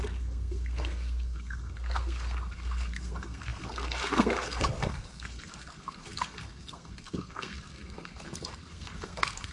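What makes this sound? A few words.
kayak paddle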